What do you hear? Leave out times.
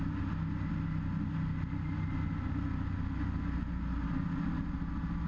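SeaRey light-sport amphibian's engine and pusher propeller running steadily in flight, mixed with the rush of wind over a camera mounted on the wing strut.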